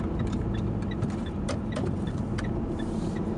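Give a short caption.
Interior noise of a vehicle driving slowly on a rough dirt road: a steady engine and road drone.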